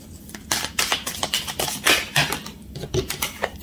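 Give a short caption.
Oracle cards being handled and dealt from the deck onto the table, heard as irregular light snaps and taps of card against card and card on the board.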